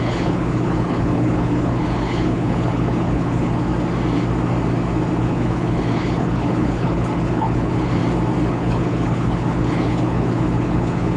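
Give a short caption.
Steady machinery hum in a boat's engine room.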